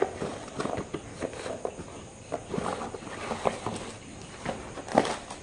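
Cardboard box flaps being opened and bubble-wrap packing handled: irregular rustles, scrapes and crackles, with a sharper knock about five seconds in.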